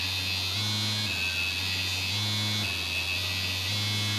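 Tracy's Dog OG Pro2 suction vibrator running on its tenth setting. Its electric buzz pulses in a repeating pattern, stepping up to a higher buzz for about half a second roughly every second and a half over a steady lower one. A single click comes near the end.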